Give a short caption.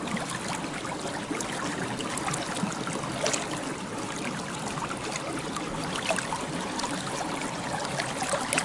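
Running water of a small stream, trickling and gurgling steadily, with many tiny splashes.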